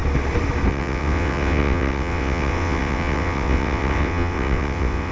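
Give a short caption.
Steady, loud riding noise from a motorcycle on the move: its engine running, mixed with wind rushing over the microphone.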